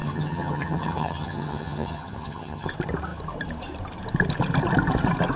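Water bubbling and gurgling, with a louder stretch of bubbling about four seconds in.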